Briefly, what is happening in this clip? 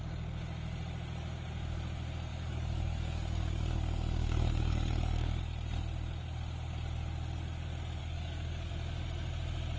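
John Deere 5050D tractor's three-cylinder diesel engine running steadily under load while the tractor drives a Shaktiman rotavator through the soil. It grows louder as the tractor comes close.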